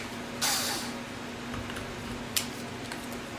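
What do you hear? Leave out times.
A drill's chuck being tightened by hand.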